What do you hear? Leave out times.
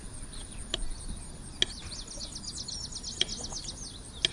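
Outdoor ambience of birds chirping and singing over a steady high-pitched buzz, with a few small clicks and knocks.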